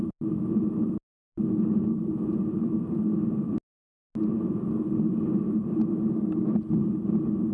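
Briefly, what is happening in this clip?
A loud, steady, low droning hum with a fainter higher tone over it. It cuts out completely for brief moments several times.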